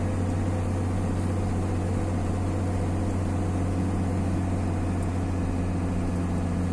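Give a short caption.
Truck engine running steadily with road noise, heard from inside the cab.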